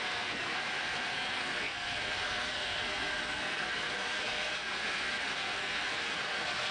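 Homemade band sawmill running steadily, its blade sawing through a teak log, with one short sharp tick about one and a half seconds in.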